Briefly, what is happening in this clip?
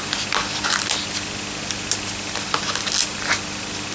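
Light paper rustles and scattered small clicks as foam adhesive dimensionals are peeled off their backing sheet and pressed onto a card-stock oval. About half a dozen sharp ticks.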